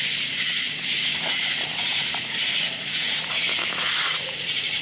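Steady high-pitched chorus of night insects, pulsing about twice a second, over a faint steady low hum, with a few small rustles and clicks.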